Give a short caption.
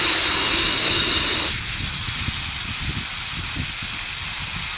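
Homemade sandblaster running: a steady hiss of compressed air and abrasive from the nozzle as it blasts rust off a metal plate.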